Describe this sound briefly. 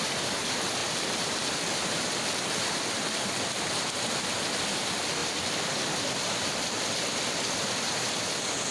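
Floodwater from a stream swollen past its danger level, rushing steadily over a submerged bridge.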